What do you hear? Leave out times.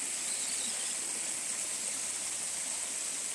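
Steady rush of a shallow stream and small waterfall, with the Redcat RC rock crawler's motor running at times as the truck climbs the wet rocks.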